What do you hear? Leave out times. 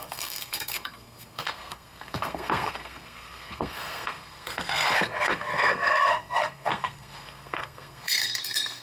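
Clicks and metal rattles as a new 7-1/4-inch, 60-tooth blade is fitted to a circular saw and its arbor bolt tightened with a wrench.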